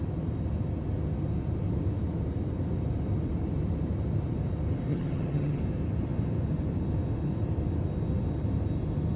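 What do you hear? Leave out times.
Jet airliner cabin noise heard over the wing during takeoff.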